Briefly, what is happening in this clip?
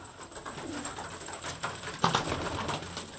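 Domestic pigeons cooing, low calls repeated over and over, with a few brief loud bursts that fit wings flapping.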